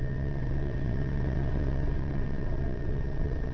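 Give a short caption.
Agusta AW119 helicopter's single turboshaft engine and main rotor running, heard from inside the cockpit: a steady, loud rumble. Power is coming up as the collective is raised, with engine speed climbing from about 76% to 91%, rotor speed reaching 100% and torque rising.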